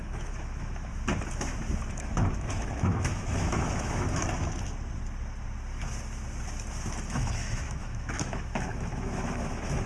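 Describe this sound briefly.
Rear-loader garbage truck's diesel engine idling, with loud knocks and clatter as trash carts are tipped and banged into the hopper.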